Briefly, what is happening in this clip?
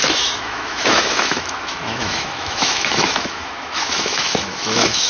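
Paper bags crinkling and firework boxes and tubes bumping and knocking together as they are handled and rummaged through.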